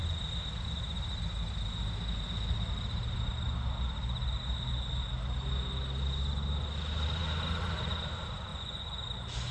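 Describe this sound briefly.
Heavy diesel truck engine rumbling steadily as a prime mover hauling a shipping container works around a roundabout, with a steady thin high-pitched tone running over it.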